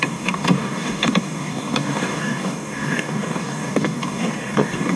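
Scattered light clicks and taps at irregular intervals, the loudest about two-thirds of a second in, from a socket ratchet and screws being worked loose.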